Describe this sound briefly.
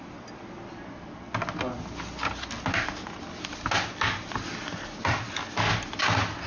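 Plastic back cover of a Samsung Galaxy Tab A (SM-T580) being pressed onto the tablet around its edges.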